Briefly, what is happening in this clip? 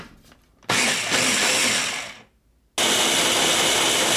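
Ninja blender with a press-down motor head blending a thin coconut milk mix in two runs.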